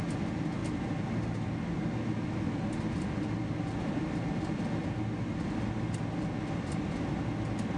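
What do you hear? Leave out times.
Cabin noise inside a Boeing 747-400 during takeoff and initial climb: a steady loud roar of the four turbofan engines at high power with a low hum.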